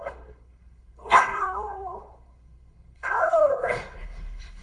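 Husky vocalising: two short, howl-like calls with wavering pitch, about a second in and again about three seconds in.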